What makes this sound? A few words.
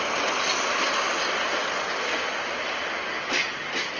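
diesel train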